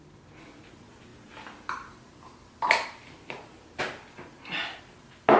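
Light knocks and clicks of small objects being handled and set down on a desk, about half a dozen spaced over a few seconds, the last one the loudest.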